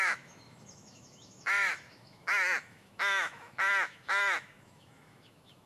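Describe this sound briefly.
Adult rook cawing.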